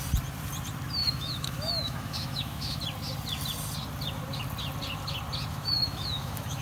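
Small birds chirping: a quick run of short, high, down-slurred chirps, several a second, over a steady low rumble. One sharp thump about half a second in.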